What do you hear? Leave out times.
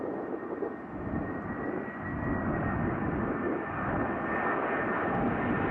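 McDonnell Douglas MD-11F freighter's three jet engines on a landing approach as the plane passes.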